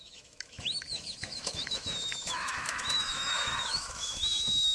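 Several long, shrill whistles that rise, hold steady and then drop, likely people whistling at pigeons during a pigeon-flying contest. A few sharp claps or knocks come about a second in, and a rushing noise runs through the middle.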